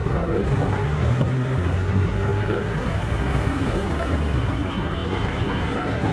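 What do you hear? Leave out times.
Busy street traffic with car horns tooting and people talking nearby.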